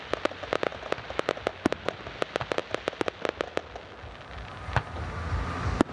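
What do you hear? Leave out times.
Fireworks display: a dense, rapid run of sharp pops and bangs going off in quick succession.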